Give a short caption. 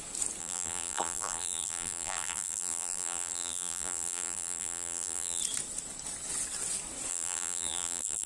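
Hands squeezing and breaking up a water-soaked compressed coco peat block in a metal basin of water: quiet wet squelching with a few small splashes.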